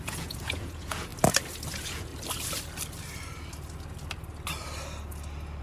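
Drinking from an overfilled plastic cup: slurps and liquid spilling and dripping, with a sharp knock about a second in, over a steady low hum in the truck cab.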